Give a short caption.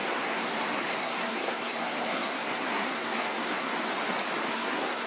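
Heavy rain pouring steadily onto a waterlogged dirt yard and its puddles: a dense, even hiss.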